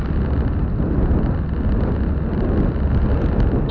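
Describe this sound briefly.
Steady rumble of a car driving, picked up by a camera mounted on the windscreen, with a few sharp clicks or knocks scattered through it.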